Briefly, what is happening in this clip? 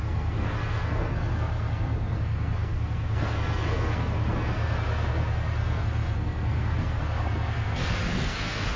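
Ship's engine droning steadily, with water rushing along the hull and wind buffeting the microphone.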